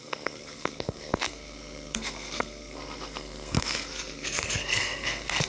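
Scattered sharp clicks and knocks from handling the wires and the metal case of a military 12 V battery, with one heavier thump about three and a half seconds in and some rustling after it, over a faint steady hum.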